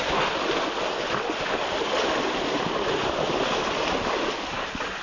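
Steady rushing noise of wind on the microphone.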